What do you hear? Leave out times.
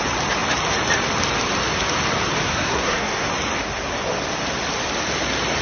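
Hot oil sizzling steadily in a giant wood-fired cauldron as chickpeas and other ingredients are tipped onto the carrots.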